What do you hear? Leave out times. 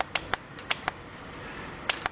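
Push buttons on the handheld data terminal of a Wren 100 turbine ECU clicking as they are pressed to step through its menu. About ten sharp clicks come at irregular spacing, some in quick pairs, over a steady low background noise.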